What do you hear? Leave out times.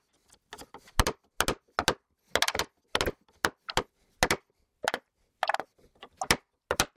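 A wooden mallet strikes a bench chisel to chop out the waste between hand-cut finger joints in spruce.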